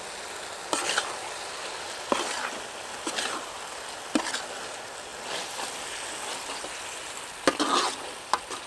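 Beef sizzling in hot oil in a wide black pan, with a metal spatula scraping and stirring through the meat in short strokes every second or so.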